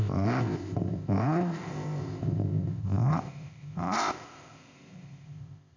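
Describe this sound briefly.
BMW 1M coupe's twin-turbo straight-six being revved through its exhaust in about six blips, each a quick rise in pitch and a slower fall back.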